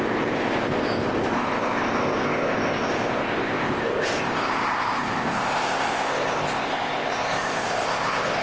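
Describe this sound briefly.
Lorries and cars driving through a roundabout, their engines running steadily with engine notes rising and falling as they pull away.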